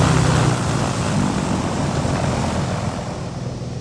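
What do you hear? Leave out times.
A floatplane's engine running.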